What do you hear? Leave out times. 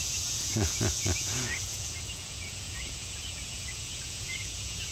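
Steady high drone of insects, with scattered faint high peeps from the chicks and turkey poults.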